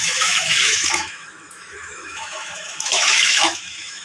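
Water poured from a cup into jaggery syrup in a stainless steel kadai, in two pours: one about a second long at the start and a shorter one about three seconds in.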